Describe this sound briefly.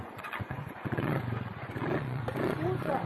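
A man yelling angrily.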